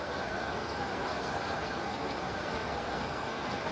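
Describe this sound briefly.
Thiba River water rushing steadily over rocks and a shallow rapid.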